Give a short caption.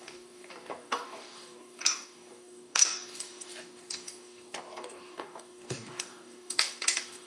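Clicks and knocks of a drill chuck being tightened and tools handled.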